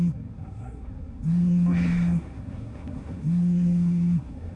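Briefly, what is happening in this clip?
Mobile phone vibrating in an incoming-call pattern.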